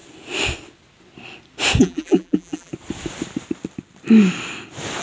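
A dog sniffing rapidly, about seven quick sniffs a second for two seconds. This is followed by a louder short sound that falls in pitch and a breathy rush of air.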